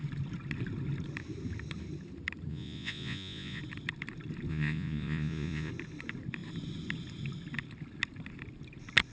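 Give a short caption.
Scuba diver breathing through a regulator underwater: a short hiss on each inhalation.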